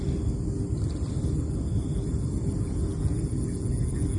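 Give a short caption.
Evening pond-side ambience.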